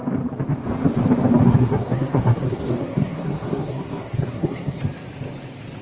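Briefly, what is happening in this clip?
Thunder over steady rain.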